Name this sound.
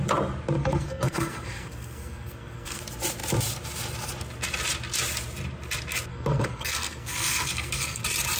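whisk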